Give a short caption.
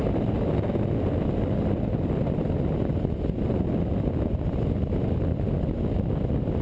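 Motorcycle riding at a steady cruising speed, heard from on the bike: its engine running under a rush of wind noise, steady throughout.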